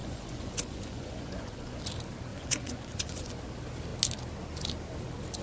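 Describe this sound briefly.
Roasted cocoa beans being cracked and shelled by hand: about fifteen small, sharp cracks and clicks of the brittle husks at irregular intervals.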